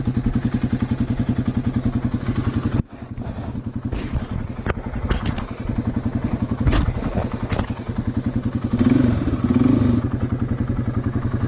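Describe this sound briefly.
Yamaha TT-R225 dirt bike's single-cylinder four-stroke engine idling steadily.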